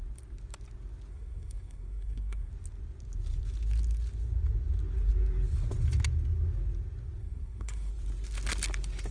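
Hands handling an opened smartphone housing and small parts on a work table: a low rumble swells through the middle, then a flurry of clicks, rustles and crinkles comes near the end.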